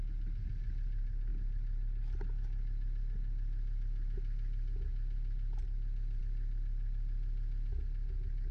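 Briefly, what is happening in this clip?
Engine of the vehicle carrying the camera, rumbling unevenly as it rolls slowly over gravel and grass.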